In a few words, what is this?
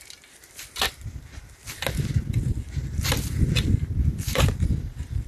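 knocking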